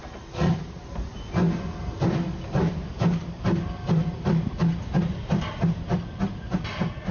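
750 mm narrow-gauge steam tank locomotive starting away with a train: its exhaust chuffs begin just under half a second in at about one a second and quicken to about three a second as it gathers speed, over a steam hiss.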